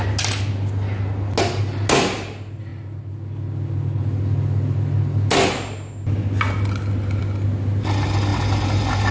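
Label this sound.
drill press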